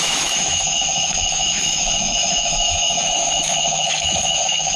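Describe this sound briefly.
Steady night chorus of crickets and other insects trilling, with a lower pulsing trill that fades in and out.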